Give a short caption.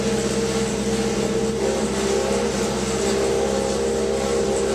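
Scion iQ's engine running at a steady, raised speed, strapped down on a chassis dyno.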